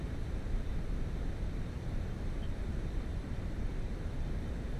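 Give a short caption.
Steady low rumbling noise with uneven loudness.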